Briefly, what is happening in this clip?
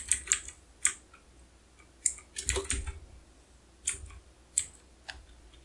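Typing on a computer keyboard.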